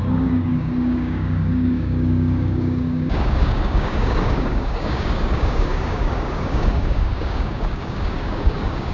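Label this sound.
motorboat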